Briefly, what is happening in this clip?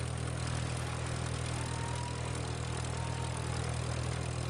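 Cessna 172M's four-cylinder air-cooled Lycoming O-320 engine running with its propeller turning, its first run after ten years of storage.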